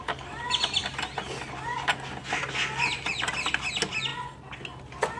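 Birds calling in quick chirping and clucking notes, over a steady low hum, with a few sharp clicks.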